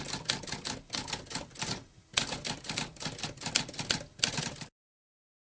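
Typewriter keys clacking in quick succession, about four or five strikes a second, with a brief pause about halfway through. The typing cuts off suddenly about four and a half seconds in.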